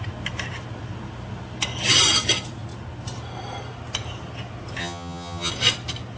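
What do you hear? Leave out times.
Steel knife and fork scraping and clinking on a ceramic plate while cutting a steak.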